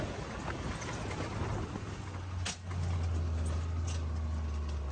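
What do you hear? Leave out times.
Can-Am Maverick X3 Max Turbo RR side-by-side's turbocharged three-cylinder engine running under way, with rumble from the tyres and chassis.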